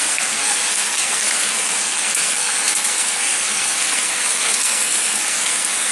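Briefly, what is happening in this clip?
Steady rain falling on wet paving stones and puddles.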